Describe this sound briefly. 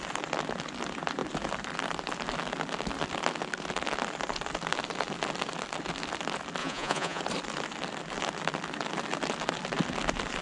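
Gentle rain falling steadily on an umbrella: an even hiss dense with small, sharp drop ticks.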